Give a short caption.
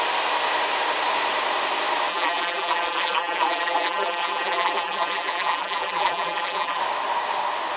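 Train running along the track, heard from the driver's cab.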